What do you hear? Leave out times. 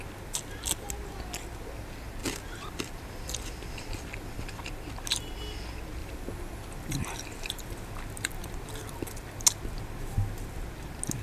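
Close-miked chewing of a mouthful of soft Bombay duck (lote fish) jhuri with rice, full of irregular sharp wet mouth clicks, over a steady low hum.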